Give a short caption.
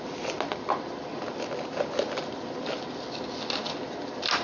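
Raisins shaken out of a canister into a disposable aluminium foil pan of crumbled bread, with the canister and pan handled.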